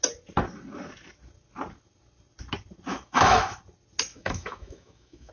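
Hands moving a T-shirt about on a heat press's lower platen: scattered short knocks and rustles of cloth, the loudest about three seconds in.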